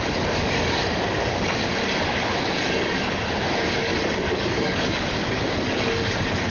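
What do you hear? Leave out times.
Freight cars of a mixed manifest train (boxcars, covered hoppers, tank cars) rolling past at speed: a loud, steady rumble of steel wheels on the rails with rapid clicking as the wheels run over the rail joints.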